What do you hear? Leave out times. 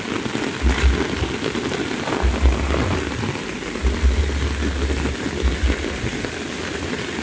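Heavy rain falling steadily, a dense even hiss of drops on the wet road and vegetation, with irregular low rumbles coming and going underneath.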